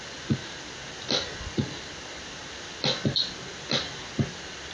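Computer mouse button clicked about half a dozen times at uneven intervals, sharp clicks mixed with softer low knocks, against near silence.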